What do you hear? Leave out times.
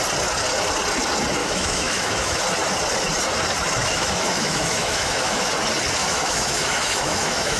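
A heritage train running at speed, heard from an open carriage window: a steady noise of wheels on rail and the diesel engines of Class 24 24081 and Class 26 5310 working at the head, with air rushing past.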